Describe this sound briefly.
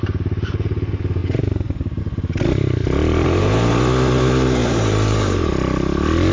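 125cc dirt bike engine under way, heard from the rider's helmet.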